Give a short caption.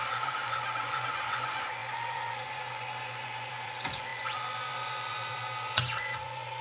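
Creality Ender 2 3D printer printing: a steady whir from its fans with the stepper motors whining at shifting pitches as the print head moves.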